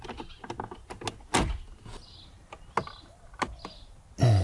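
Sharp plastic clicks and knocks from a Toyota Yaris (Vitz) dashboard cup holder being squeezed and worked by hand to free its locking tab, with one loud click about one and a half seconds in and a few lighter ones later.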